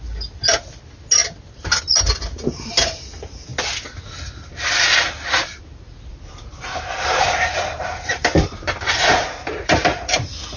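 Knocks and clicks of things being picked up and set down on a counter, with two stretches of scraping as a plastic mess tray and a metal mess tray are slid into place side by side.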